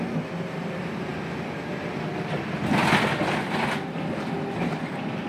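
Scania K280UB bus's rear-mounted 9-litre five-cylinder turbo diesel (Scania DC9) running as the bus drives along, heard from inside the passenger cabin. A loud burst of hissing comes about two and a half seconds in and lasts about a second.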